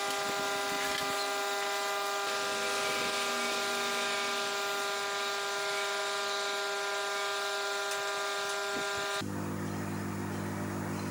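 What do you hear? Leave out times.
A Lumina microwave oven running.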